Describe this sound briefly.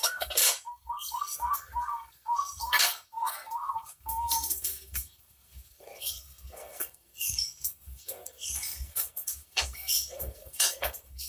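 Hard clinks and taps of ceramic tiles being handled and trimmed. Behind them an animal calls.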